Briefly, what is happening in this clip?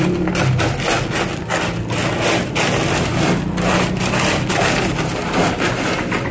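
Wet gravel grating and clicking as a hand spreads and presses it on the bottom of a shallow water-filled pond, in an irregular run of short scrapes.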